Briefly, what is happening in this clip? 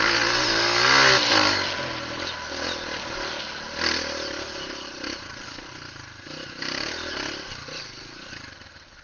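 Honda CRF dirt bike's single-cylinder engine running as it is ridden over a rocky trail.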